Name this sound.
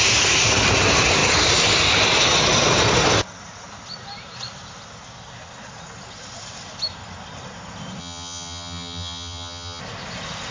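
steam locomotive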